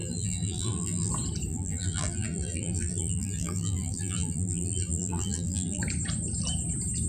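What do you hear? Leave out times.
Steady, high-pitched insect chirring, continuous and finely pulsed, over a quiet outdoor background.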